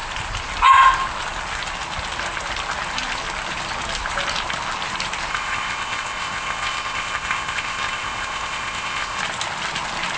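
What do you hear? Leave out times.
Crabs and prawns sizzling in sauce in a metal wok, a steady crackling patter. Three short, sharp, louder sounds come through it.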